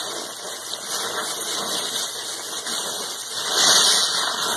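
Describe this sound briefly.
A soaked sponge squeezed and kneaded by rubber-gloved hands in foamy, soapy water: wet squelching and crackling suds.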